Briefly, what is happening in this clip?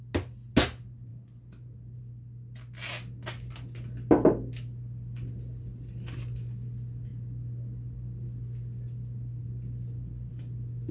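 Duct tape being torn and pulled off the roll.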